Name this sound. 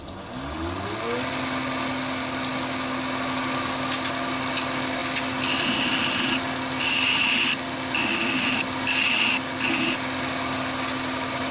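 lathe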